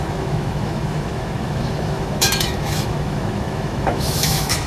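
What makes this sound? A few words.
dishes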